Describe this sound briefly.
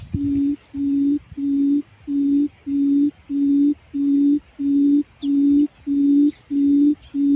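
Quail call used as a trap lure.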